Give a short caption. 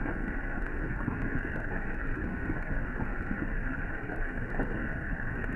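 Steady rain falling on the water of a pool: an even hiss with occasional faint drop taps.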